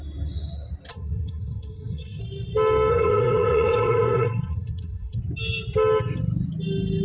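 Road traffic rumbling with vehicle horns: one long honk of about a second and a half about three seconds in, a short honk about six seconds in, and another starting near the end.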